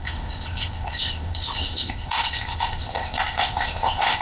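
Glue slime mixture being stirred in a plastic bowl: a run of small, irregular clicks and taps as the utensil works the sticky mix against the bowl.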